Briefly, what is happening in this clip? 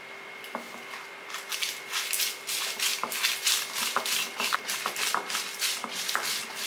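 Stone roller of an ammi grinding stone rolled back and forth over dry red chillies and roasted horse gram on the stone slab: quick gritty scraping strokes as the chillies and gram are crushed.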